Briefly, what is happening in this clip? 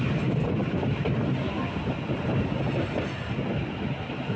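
Tram riding along its tracks, heard from inside the car: a steady rumble of wheels on rail, with occasional clacks as the wheels pass over joints.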